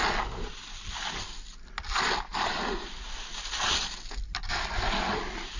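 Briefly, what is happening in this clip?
Steel shovel blade scraping and scooping through a damp gravel-and-cement mix on hard ground.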